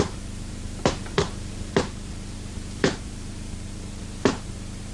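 Punches landing in a boxing fight: about seven sharp, slapping hits at an irregular pace, over a steady low hum.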